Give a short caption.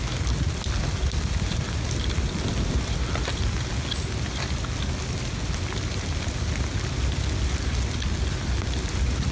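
Steady rain falling, an even hiss over a low rumble, with scattered sharp ticks of single drops.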